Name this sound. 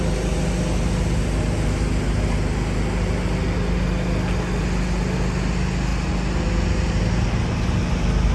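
traffic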